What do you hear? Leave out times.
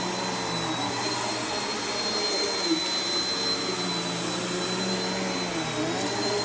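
Bissell PowerForce upright vacuum cleaner running on a thick shag rug, with a steady high whine over the motor's hum.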